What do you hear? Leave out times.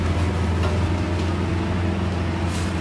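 Korvan self-propelled grape harvester running as it drives down the vine row, a steady deep mechanical hum with several steady tones.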